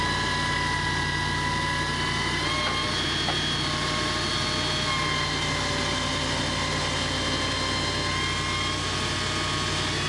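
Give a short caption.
Truck engine running at raised speed to drive the hydraulic pump of a Simon-Telelect digger derrick, a steady low drone under a high whine as the boom is raised and extended.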